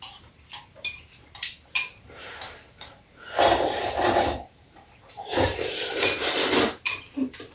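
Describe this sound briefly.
People eating ramen: short clicks and taps of chopsticks against bowls.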